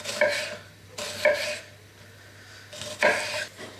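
Kitchen knife slicing strawberries on a wooden chopping board: three cuts, each a sharp knock of the blade on the board.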